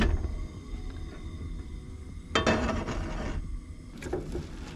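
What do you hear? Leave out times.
Teriyaki-marinated chicken pieces going into a hot frying pan on a propane camp stove and sizzling steadily.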